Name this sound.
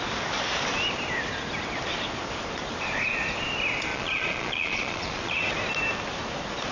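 bird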